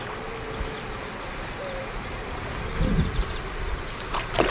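A flying insect buzzing close by with a thin, wavering hum, then short splashes of water near the end as a redtail catfish is let go by hand into the pond.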